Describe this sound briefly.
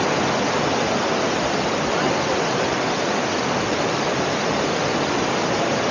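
Steady rushing of a river's water through a cave, an even wash of noise.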